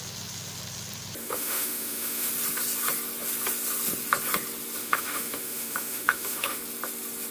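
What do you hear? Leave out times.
Grated Indian gooseberries sizzling as they fry in a non-stick pan, with a spoon stirring and scraping against the pan in frequent sharp clicks. A steady low hum runs underneath.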